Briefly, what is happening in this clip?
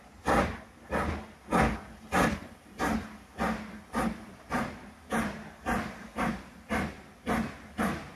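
LMS Stanier Black Five 4-6-0 steam locomotive 44871 pulling away from near standstill.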